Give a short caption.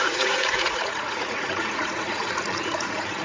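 Water swirling and draining down the central hole of a whirlpool vortex, a steady rush of water with a wavering hum beneath it.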